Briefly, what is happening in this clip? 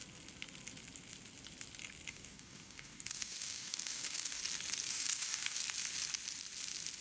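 Whole fish frying in oil in a shallow metal pan over a wood fire.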